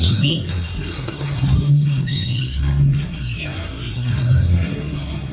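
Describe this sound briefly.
Caged black-throated canaries (blackthroats) singing: a busy run of short chirps and quick high downslurred notes, over a steady low hum.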